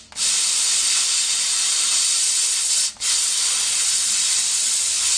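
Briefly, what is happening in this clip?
Air-assist jet of a CO2 laser cutter hissing steadily at the cutting head while it cuts 4 mm wood.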